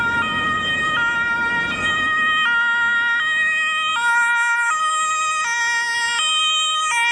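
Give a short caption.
Two-tone emergency horn of a fire brigade crew transport van, stepping back and forth between two pitches.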